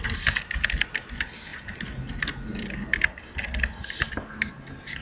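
Computer keyboard keys clicking as a word is typed: quick, irregular keystrokes, some in close runs.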